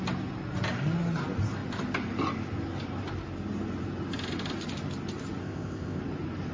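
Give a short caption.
Hands handling a mobility scooter's armrest and a load-test rig's metal fittings: scattered clicks and small knocks over a steady low hum.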